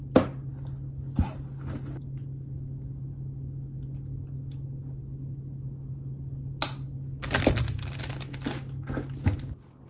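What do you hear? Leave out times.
A few separate sharp clicks and taps.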